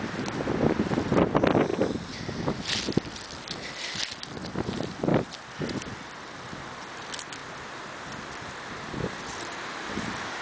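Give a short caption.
Wind buffeting the microphone with a steady rush, broken by irregular rustles and knocks from brush and low shrubs being pushed through close by.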